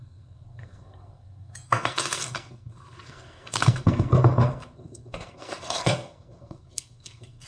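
Small metal lock picks and tension wrenches clinking and clattering as they are pulled out of a padlock and set down on a wooden desk, in four short bursts, the loudest about halfway through.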